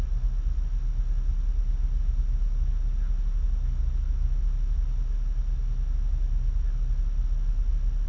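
Vehicle engine idling: a steady low rumble with no change in pitch or loudness.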